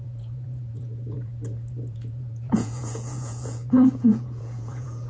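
Instant ramen noodles slurped in through the lips for about a second, then chewing with two short, loud hums through a full mouth.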